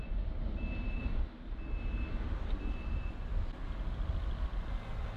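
A reversing backup alarm on snow-clearing machinery beeping about once a second, four beeps in all, which stop about three seconds in. Under it runs a loud, steady low rumble of the working machine.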